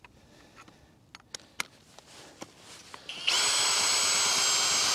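A few faint handling clicks, then about three and a half seconds in a Ridgid cordless drill starts and runs steadily with a whine, on its low speed setting. It is screwing a Deep Freeze ice anchor into the ice through a drill adapter.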